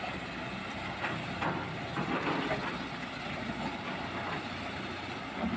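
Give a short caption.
Kobelco hydraulic excavator running, its diesel engine steady while the steel crawler tracks clank and knock as it travels.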